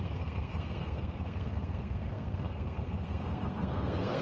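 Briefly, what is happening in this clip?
Twin-turbocharged drag-racing Mustang engines.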